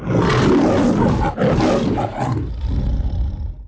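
The MGM logo lion roaring: two roars, the second following a short break about one and a half seconds in, trailing into a low rumble that cuts off sharply just before the end.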